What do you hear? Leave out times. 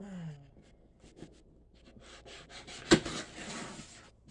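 A knife blade slitting and scraping along packing tape on a cardboard box seam, with a few knocks against the box.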